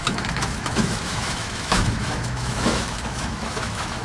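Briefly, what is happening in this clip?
Reflective foil bubble-wrap insulation crinkling and rustling as it is pushed by hand up into a van's sheet-metal wall cavity, with irregular crackles throughout.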